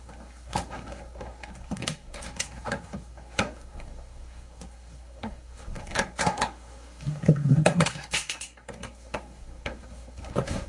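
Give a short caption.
Screwdriver and small screws being worked on a cassette deck's front panel and chassis: scattered light clicks and metallic taps as screws are turned out and handled.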